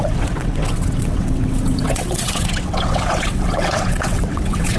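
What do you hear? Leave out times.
Small waves lapping and trickling at a pebble shore, with scattered crunches and clicks of pebbles and sticks underfoot and being handled.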